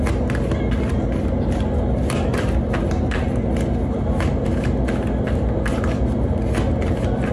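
Tarot cards being shuffled and handled: soft, irregular clicks and slaps a few times a second, over a faint steady low hum.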